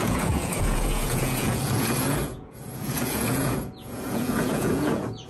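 HO-scale slot car running laps on a plastic track, its small electric motor whirring. The sound swells as the car passes close and drops away three times, about every second and a half.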